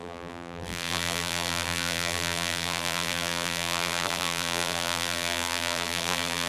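Steady rush of running water that starts suddenly about a second in, with a faint low hum beneath it.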